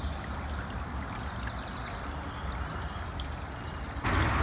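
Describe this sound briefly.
A pigeon cooing in a repeated phrase, with small birds chirping.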